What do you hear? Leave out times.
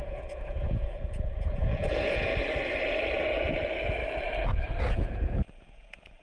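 Underwater sound picked up by a diver's camera: a steady boat-motor drone carried through the water.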